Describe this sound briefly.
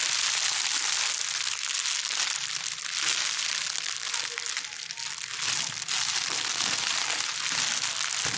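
Plastic bags being crumpled and crinkled without pause: a dense, crisp rustle that swells and eases but never stops.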